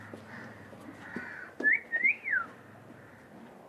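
A short two-note whistle about two seconds in: a quick rising note, then a longer note that rises and falls.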